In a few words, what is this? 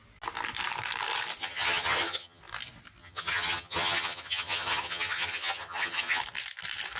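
plastic bag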